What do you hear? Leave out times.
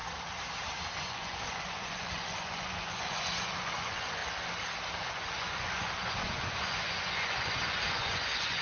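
Boeing 757 twin jet engines on final approach, growing steadily louder as the airliner comes in low. A high whine slides down in pitch as it passes overhead and touches down.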